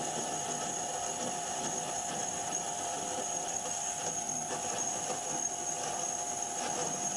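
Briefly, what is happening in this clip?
Vintage Karger metal lathe running while a boring bar takes a heavy cut inside a spinning metal ring, chips curling off the insert: a steady machine whine over a rough cutting noise.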